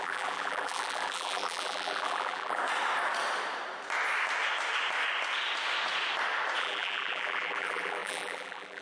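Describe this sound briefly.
Table tennis ball clicking off paddles and the table in quick, irregular hits during rallies, over a steady noisy background.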